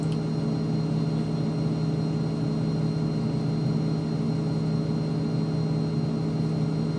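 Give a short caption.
NefAZ-5299 city bus engine idling steadily with the bus standing still, a constant low hum heard from inside the passenger cabin.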